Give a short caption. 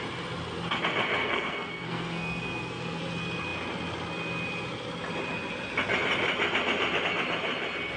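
Tata TL340 wheel loader's diesel engine running under load as the machine drives and pushes gravel with its bucket, rising in about six louder surges.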